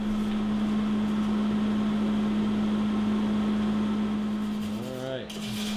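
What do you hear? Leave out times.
Wire-feed (MIG) welder arc crackling and hissing in long runs as steel patch plates are welded onto a mower deck, with short pauses between beads. A steady low hum runs underneath.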